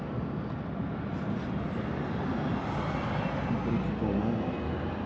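Steady rumble of a motor vehicle's engine running close by, swelling a little about two and a half seconds in.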